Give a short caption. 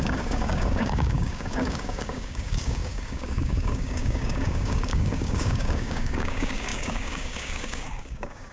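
Mountain bike descending a rocky trail: tyres rattling and crunching over loose rock, with the bike clattering over the bumps.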